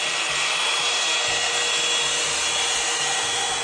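Britânia hot-air brush dryer running steadily: a rush of blown air with a high motor whine over it. It cuts off abruptly at the end.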